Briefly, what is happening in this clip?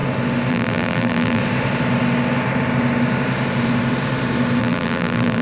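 Deutz-Fahr M35.70 combine harvester running steadily with its unloading auger engaged, a constant engine and machinery drone.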